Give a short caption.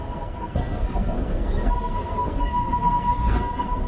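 Narrow-gauge forest railway train running along the track: a steady low rumble of wheels on rails, with a thin steady high squeal.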